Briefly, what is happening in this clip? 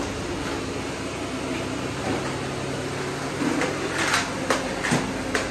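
Stick vacuum cleaner running steadily while it is pushed over a rug and a tiled floor.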